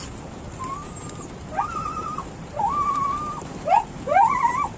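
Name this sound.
dog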